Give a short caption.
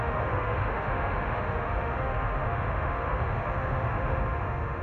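Jet airliner engines running steadily.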